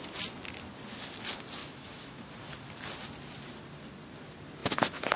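Dry wood-chip mulch crackling and rustling as it is disturbed, in scattered small crackles with a denser run of sharper ones near the end.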